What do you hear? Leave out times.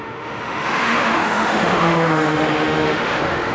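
Alpina BMW E39 sedan driving past at speed several times, its engine note rising and falling as it accelerates and lifts through the corners.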